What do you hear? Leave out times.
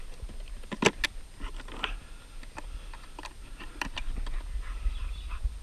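Close handling noise: a scattered run of sharp clicks and knocks.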